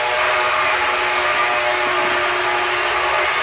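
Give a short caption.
Steady, unbroken whirring noise of a running motor or power tool.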